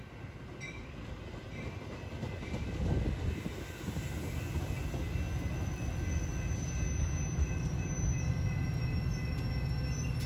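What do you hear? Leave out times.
Metra bi-level commuter train giving two short horn blasts.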